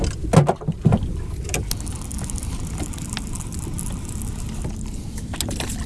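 Steady low rumble of wind and rippling water around a fishing boat, with a few sharp knocks and rustles of hands and gear being handled, the loudest about half a second in.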